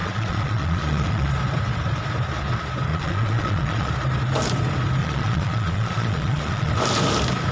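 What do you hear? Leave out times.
Inside a car's cabin driving in heavy rain: a steady low engine and road rumble under the hiss of rain and wet tyres.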